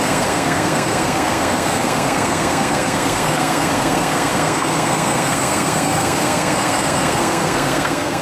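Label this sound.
factory machinery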